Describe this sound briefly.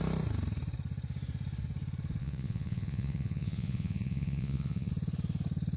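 Engine of a homemade two-wheel-drive motorcycle running under load as it pushes through soft sand.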